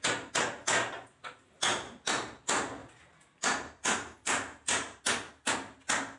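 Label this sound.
hammer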